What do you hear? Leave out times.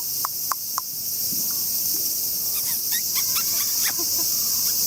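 Outdoor ambience: a steady high-pitched hiss throughout.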